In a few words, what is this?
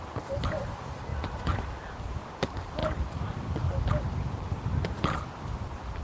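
football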